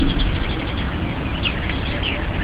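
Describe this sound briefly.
Small birds chirping and singing on and off over a low, uneven rumble, with a few faint clicks.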